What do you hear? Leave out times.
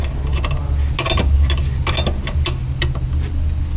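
Irregular metallic clicks and light clinks from a wrench working the brake-line fittings on a master cylinder, over a low steady hum.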